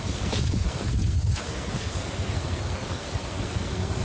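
Wind rumbling on the microphone, uneven and stronger for the first second and a half, with a few faint clicks.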